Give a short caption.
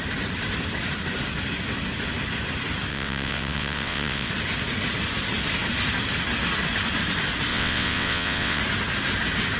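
Freight train's covered hoppers and tank cars rolling past close by, their steel wheels running on the rails in a steady rumble that holds at the same level throughout.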